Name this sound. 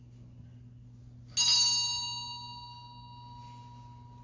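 bell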